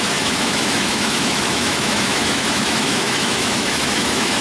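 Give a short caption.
Small waterfall pouring over a rock ledge into a shallow pool: a steady, even rush of falling water, mostly hiss with little deep rumble.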